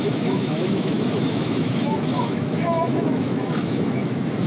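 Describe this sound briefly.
Subway train running, heard from inside the carriage: a steady rumble of wheels on the track with a high-pitched wheel squeal that comes and goes.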